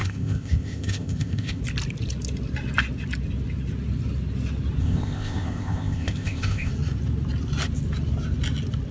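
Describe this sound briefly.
Hands handling bamboo tubes against wet mud.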